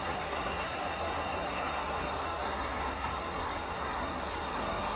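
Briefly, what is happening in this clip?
Class 68 diesel-electric locomotive's Caterpillar V16 engine under power as it restarts a heavy loaded ballast train from a stand, a deep steady drone growing slightly louder as the locomotive draws nearer.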